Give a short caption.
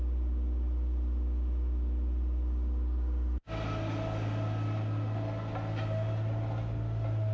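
Loader's diesel engine running steadily at a constant pitch, heard from inside the cab while it spreads crushed concrete.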